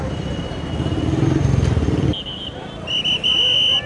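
Busy street noise of passing traffic and crowd voices. In the last second and a half a shrill whistle is blown in a few short blasts and then one longer blast.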